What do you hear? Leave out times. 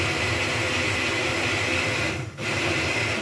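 Countertop blender puréeing onions.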